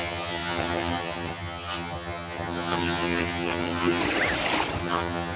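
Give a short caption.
Small Adriatic Sea waves washing and lapping on a sandy shore.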